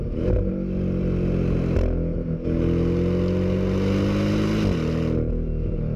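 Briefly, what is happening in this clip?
Porsche boxer engine at full throttle, its pitch climbing through each gear and dropping sharply at every upshift, several hard pulls in a row.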